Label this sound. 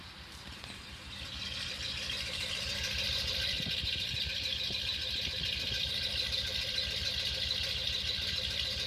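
truck exhaust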